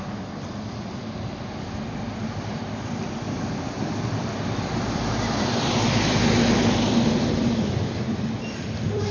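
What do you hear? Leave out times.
Motor vehicles passing on the road, engine and tyre noise rising and falling.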